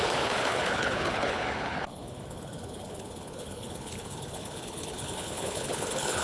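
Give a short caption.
A G-scale live-steam locomotive, a Roundhouse Lady Anne, running past close by with rapid chuffing and steam hiss.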